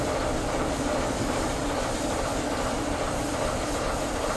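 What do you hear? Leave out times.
Diesel locomotive engine running with a steady drone. It grows a little louder.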